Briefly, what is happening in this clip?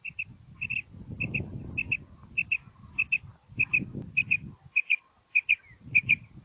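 Caged common quail (Coturnix) calling.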